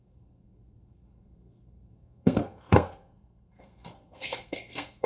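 Kitchen cookware being handled and set down: two sharp knocks close together, then a run of lighter clatters, over a faint low hum.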